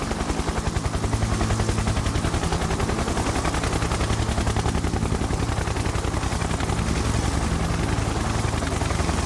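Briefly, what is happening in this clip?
Helicopter in steady flight: a fast, even rotor chop over a steady engine hum, running without a break.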